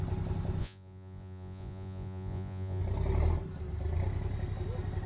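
Mitsubishi Fuso truck's diesel engine running, with a sharp click about a second in as the engine note suddenly drops. The engine then revs up over the next couple of seconds and settles back to a steady run.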